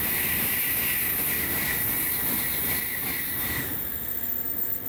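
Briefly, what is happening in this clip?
A steady low rumble inside a Shinkansen car running at speed.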